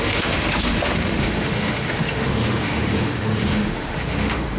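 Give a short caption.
4x4 engine running at low speed on a rutted mud track, revving up and falling back a few times.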